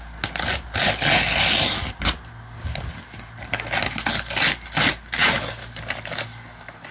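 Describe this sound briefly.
Red gift-wrapping paper being torn off a present in irregular rips and rustles.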